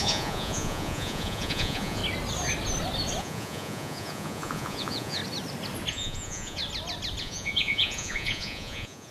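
Songbirds chirping and calling, many short quick notes over a steady outdoor hiss of nature ambience; the sound drops away near the end.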